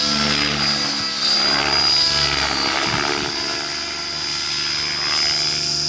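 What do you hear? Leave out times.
Radio-controlled helicopter flying aerobatics: the rotor blades beat in a sound that swells and changes pitch as it manoeuvres, over a steady high whine from the drive.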